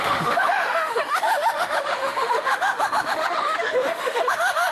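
A group of people laughing together, several high voices giggling and overlapping without a break.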